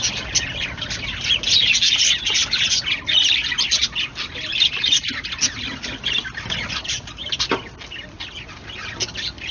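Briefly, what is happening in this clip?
Budgerigars chattering: a dense, continuous chirping warble with short squawks mixed in.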